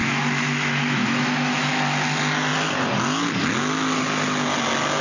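Mega truck's engine held at high revs under full throttle, with two quick dips in pitch and recoveries about three and three and a half seconds in, over a steady hiss of tyres and flying dirt.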